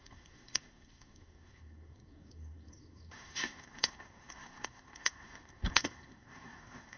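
A few sharp clicks and knocks from a hard plastic cooler being opened and rummaged in, the loudest knocks about three and a half and five and a half seconds in.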